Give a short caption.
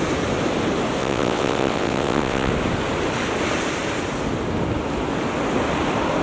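Small waves lapping and washing up a sandy beach.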